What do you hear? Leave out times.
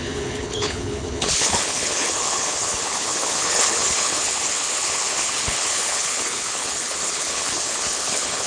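A plasma cutter torch fires and cuts steel sheet.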